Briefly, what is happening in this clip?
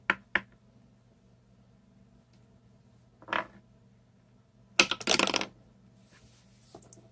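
Wax crayons being handled and set down on a wooden desktop: scattered light clicks and knocks among rustles of movement.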